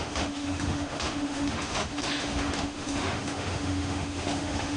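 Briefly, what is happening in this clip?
Skipjack tuna being landed by pole and line: fish slap onto the deck and flap in irregular rapid patters, with many sharp knocks all through. Under them run the steady hum of the boat's engine and the hiss of water spray.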